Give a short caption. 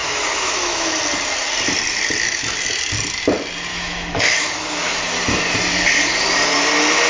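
Angle grinder cutting through steel bolt studs, running continuously with its motor note sagging and recovering again and again as the wheel bites into the metal. The level drops briefly a few times.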